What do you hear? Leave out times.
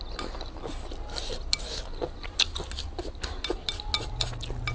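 Close-miked chewing and crunching of a mouthful of rice and stir-fried food, with many small clicks of wooden chopsticks against a ceramic bowl.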